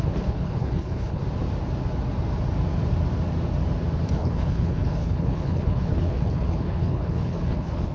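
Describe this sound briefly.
Car interior noise while cruising at highway speed: a steady engine drone with tyre and road rumble.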